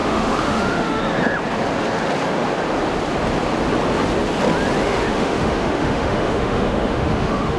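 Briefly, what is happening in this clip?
Surf and choppy inlet water washing steadily, with wind buffeting the microphone.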